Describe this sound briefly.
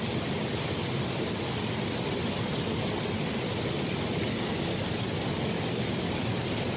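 Steady rushing of a small stream flowing over shallow riffles: an even, unbroken hiss with no separate splashes or knocks.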